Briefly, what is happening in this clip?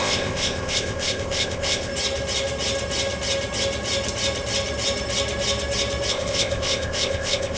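CNC lathe cutting a large steel workpiece with a carbide turning insert under flood coolant.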